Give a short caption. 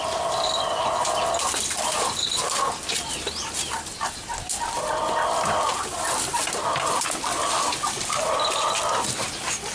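Chickens clucking on and off in repeated runs, over a scatter of dry crackles and rustles from goats tugging at and chewing cut palm fronds.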